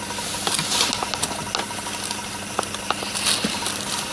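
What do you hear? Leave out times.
Kittens scampering and playing, their paws and claws making scattered, irregular light taps and clicks on a parquet floor and rug.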